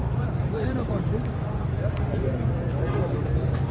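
Street hubbub: several people talking around the camera, with no single voice standing out, over a steady low hum of traffic.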